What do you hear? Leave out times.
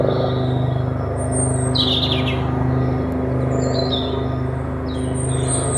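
European robin singing short, varied, high warbling phrases with pauses between them. Under it.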